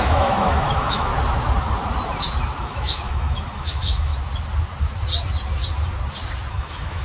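Small birds chirping, short high calls every second or so, over a low steady outdoor rumble. A single sharp click comes just after the start.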